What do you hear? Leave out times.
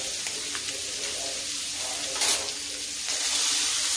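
Salmon fillets searing skin-side down in hot oil and butter in a frying pan.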